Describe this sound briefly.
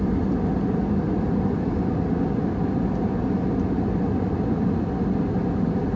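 Jet airliner cabin noise in cruising flight: the steady, even, low-pitched noise of engines and airflow heard from inside the cabin, with a faint constant hum beneath it.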